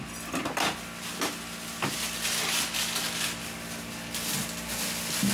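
Paper towels crackling and rustling as a block of raw tuna is wrapped by hand, with a few sharp knocks on a stainless steel counter, the loudest about half a second in. A faint steady hum runs underneath.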